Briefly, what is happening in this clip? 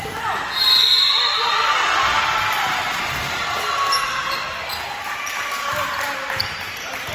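Basketball bouncing and thudding on a gym court during play, with voices calling out, all echoing in a large hall.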